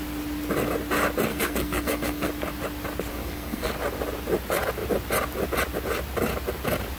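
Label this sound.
pencil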